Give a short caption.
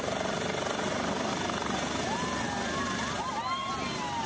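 A twin-engine helicopter with a shrouded fan tail rotor comes in to land and keeps running on the ground.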